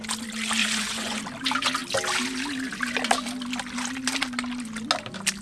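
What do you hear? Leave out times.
Water poured from a plastic scoop splashing and trickling over raw pig intestines in a plastic basket as a hand rubs them clean, in irregular splashes. A steady wavering tone runs beneath.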